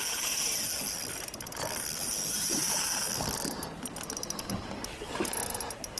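Spinning reel clicking in quick, even runs of ticks, about halfway through and again near the end, while a hooked pike is played on the rod. A steady high hiss comes before the clicks.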